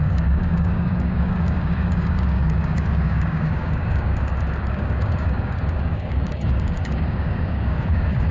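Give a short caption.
Moving coach heard from inside the cabin.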